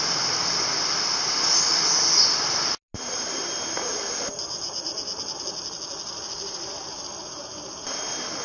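Steady, high-pitched drone of forest insects. It cuts out for a split second about a third of the way in, then carries on with a fast, even pulsing for a few seconds.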